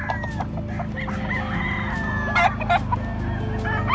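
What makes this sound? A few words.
rooster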